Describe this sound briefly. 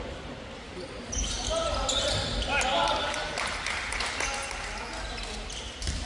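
Indoor basketball game.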